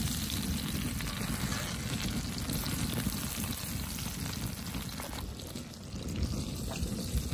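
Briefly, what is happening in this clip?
Breaded wild hog cutlets frying in hot rendered lard in a cast-iron skillet.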